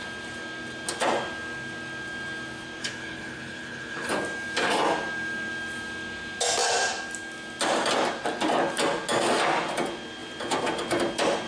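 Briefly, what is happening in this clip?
Metal clicks and knocks of locking pliers being clamped and shifted on a steel car door skin, in irregular clusters, with a faint steady whine underneath.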